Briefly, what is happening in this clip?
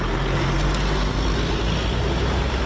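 Engine of a tandem road roller running steadily as it rolls a fresh asphalt patch, with street traffic.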